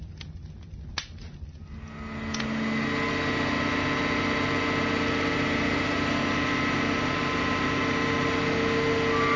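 A few sharp crackles and pops from a large building fire, then, a little under two seconds in, the loud, steady running of an Iveco skip-loader truck's diesel engine as it creeps slowly round a street corner.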